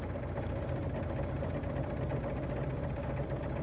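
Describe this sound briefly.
Detroit Diesel Series 60 engine of a 2002 MCI D4000 coach bus running at a steady speed, heard from on board.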